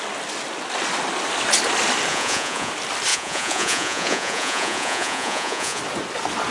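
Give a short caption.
Small waves washing in over rocks and stones along the shore, with wind buffeting the microphone: a steady rushing noise.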